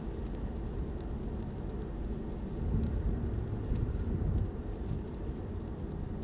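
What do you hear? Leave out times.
Interior of a 2018 Ford Mustang GT at highway speed on a wet road.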